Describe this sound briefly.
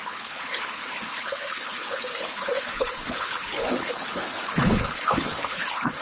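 A small mountain stream running steadily.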